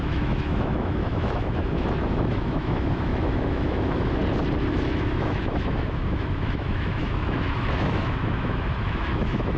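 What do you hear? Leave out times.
Honda Super Cub C125's single-cylinder four-stroke engine and exhaust on the move.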